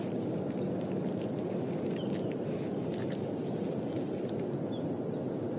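Steady outdoor nature ambience, a low hiss with a few faint soft ticks, and faint short high-pitched chirps from about halfway through.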